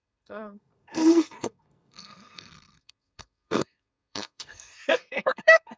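Short bursts of voices and non-word vocal noises, with quick bursts of laughter near the end.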